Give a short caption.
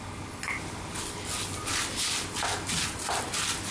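A wooden spoon stirring and mashing egg salad with chopped apple and mayonnaise in a glass bowl: irregular scraping and tapping strokes against the glass.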